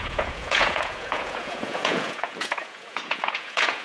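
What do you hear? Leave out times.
Scattered gunshots from many guns firing on an outdoor range.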